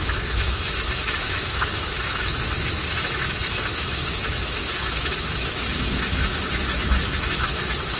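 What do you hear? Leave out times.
Heavy tropical-storm rain falling steadily, a constant hiss.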